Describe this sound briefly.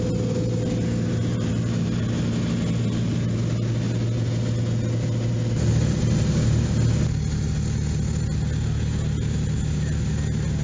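Cessna 172's piston engine and propeller heard from inside the cabin in flight.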